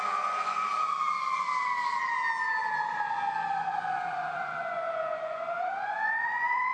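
Fire truck siren wailing as the apparatus responds to a call: the pitch slides slowly down for about five seconds, then climbs back up over the last few seconds.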